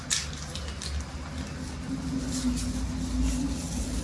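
Plastic bag crinkling as rice cakes are handled, over a low steady rumble with a hum that swells in the middle.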